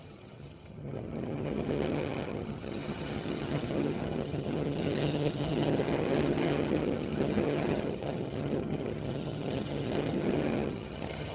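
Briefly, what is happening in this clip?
Wind rushing over a skier's camera microphone during a downhill run, mixed with the hiss of skis sliding on snow.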